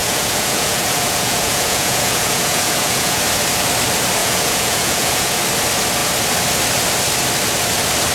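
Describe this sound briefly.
Industrial cheese applicator running: a steady, even rushing noise with a faint hum through it.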